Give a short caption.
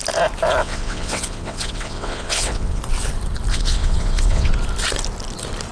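Knife cutting into a raw whole lamb carcass while hands pull and press the meat and ribs: irregular scrapes, crackles and crunches.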